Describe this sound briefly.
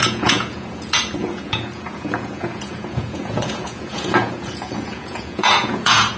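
Aluminium pressure cooker lid being set on the pot and twisted shut: a string of metal clanks and scrapes.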